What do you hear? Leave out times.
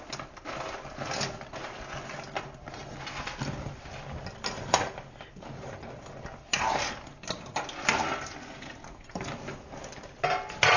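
A spatula and a steel plate scraping and clattering against a metal kadhai as fried sev is tipped into jaggery syrup and stirred.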